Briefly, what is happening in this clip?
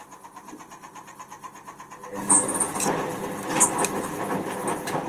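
Candy C1040 front-loading washing machine in the fill stage of a cotton pre-wash.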